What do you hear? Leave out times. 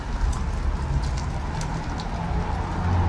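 Street ambience of car traffic on a town street, with a steady low rumble and faint light clicks.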